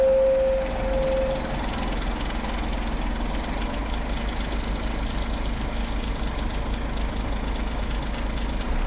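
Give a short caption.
Street traffic: a motor vehicle's engine running close by over a steady low rumble.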